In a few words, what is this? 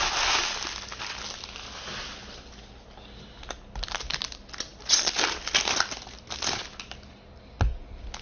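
card pack wrapper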